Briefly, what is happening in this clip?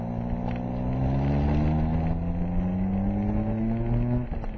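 Scooter engine under way, its pitch climbing steeply as it accelerates.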